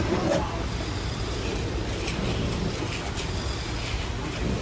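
Fingernails scratching a dandruff-flaked scalp through short natural hair: faint, scattered scratching strokes, after a short louder burst right at the start.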